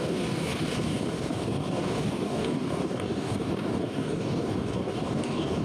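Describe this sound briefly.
Steady engine drone and wind rush heard from on board a motorcycle riding at an even speed along a road.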